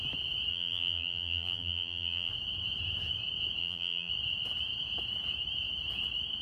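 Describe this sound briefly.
Dense chorus of northern spring peepers: many high peeps overlap into one continuous, steady shrill ringing, with single peeps standing out above it.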